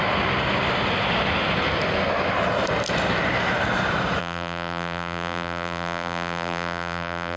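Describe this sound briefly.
Steady drone of a Boeing 777F freighter and its pushback tug during pushback.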